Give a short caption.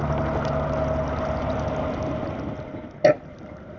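Pedal kayak moving across open water: steady water rush along the hull with a low steady hum.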